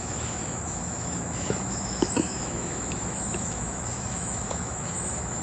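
Steady high-pitched chorus of crickets, with a few soft thumps of bare feet landing on a trampoline mat about one and a half to two and a half seconds in.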